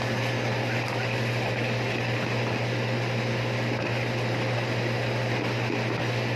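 Steady low machine hum, with a few faint clicks of a wire whisk against the bowl as flour is stirred in.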